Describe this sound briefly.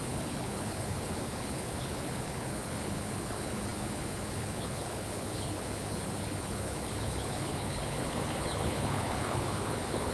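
Steady summer rain falling on grass, with wind swelling in gusts and faint high chirps throughout.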